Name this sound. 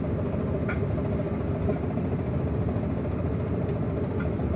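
boat engine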